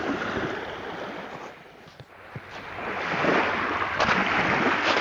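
Water splashing and lapping, with a few small knocks; it fades almost to silence about two seconds in and builds back up a second later.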